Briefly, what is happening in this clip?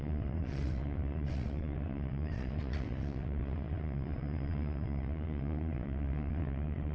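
Steady low rumble of a heavy freight train, hauled by two Class 60 diesel-electric locomotives, crossing a steel rail bridge. Brief high hisses come through several times.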